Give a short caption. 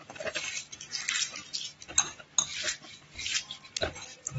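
Fingers kneading and pressing sticky magnetic slime against a plate: faint, irregular squishing and small clicks, with a few soft thumps.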